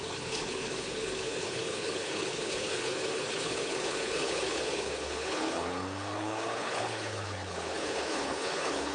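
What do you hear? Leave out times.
Ford Focus RS Mk3's turbocharged 2.3-litre four-cylinder through a Milltek sport exhaust, revved up and dropped back again and again in short blips.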